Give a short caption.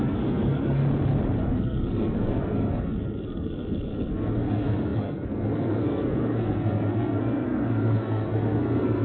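Motorcycle engine running while riding, its note shifting up and down a few times with the throttle, under a constant rushing wind and road noise on the bike-mounted camera's microphone.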